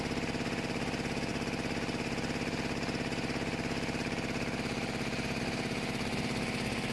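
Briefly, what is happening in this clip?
A boat engine running steadily at an even speed, a constant rumble that does not change.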